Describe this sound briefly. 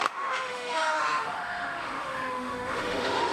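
Mercedes 2013 Formula 1 car's 2.4-litre naturally aspirated V8 screaming at high revs as it laps the circuit.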